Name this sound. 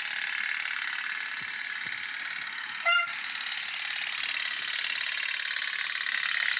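pop-pop boat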